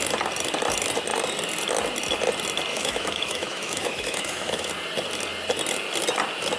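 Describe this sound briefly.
Electric mixer beating butter and icing sugar into frosting: a steady motor whine with the beaters clattering and ticking against the bowl.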